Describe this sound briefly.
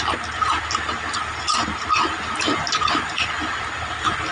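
Eating sounds by hand: many irregular small clicks and smacks from chewing and from fingers working rice, fish and curry, over a faint steady hiss.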